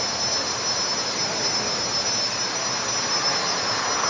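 Distant train approaching the station, a steady rushing rumble that grows slightly louder near the end.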